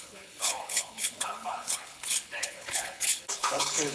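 A blunt knife scraping the old dead bark off a grapevine branch in quick repeated strokes, about two to three a second, to expose the wood so the vine will bud.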